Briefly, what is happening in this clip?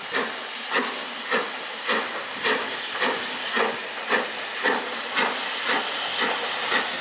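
LMS Coronation Class 4-6-2 steam locomotive Duchess of Sutherland, a four-cylinder engine, working a train at low speed and gathering pace.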